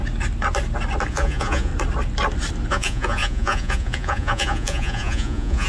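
Felt-tip pen writing on paper: faint, irregular scratching strokes as letters are written.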